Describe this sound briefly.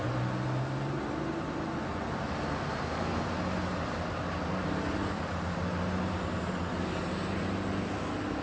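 Big diesel engines of mining haul trucks running as they drive past.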